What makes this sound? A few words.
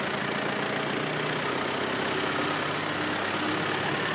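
tractor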